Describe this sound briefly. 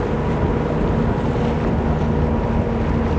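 The inboard diesel engine of a Beneteau Oceanis 45 sailing yacht running steadily as the boat motors along, with wind and water rushing past the hull.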